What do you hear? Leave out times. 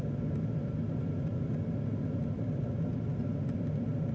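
Steady cabin noise of a Boeing 777-300ER in flight: a deep, even rumble of airflow and its GE90-115B turbofans, heard from a window seat beside the wing. A faint steady whine sits above the rumble.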